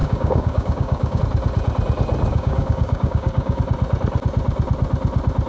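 Motorcycle engine running at a steady low speed, a regular low pulsing of about ten beats a second.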